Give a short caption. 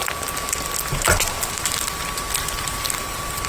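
Bacon sizzling and crackling in a titanium fry pan over a wood-burning Biolite CampStove 2, with the stove's fan giving a steady high hum under it. A few sharp knocks stand out.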